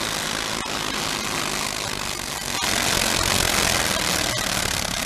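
Modified pulling garden tractor's engine running hard through open exhaust stacks while it drags a weight-transfer sled, growing louder about three seconds in.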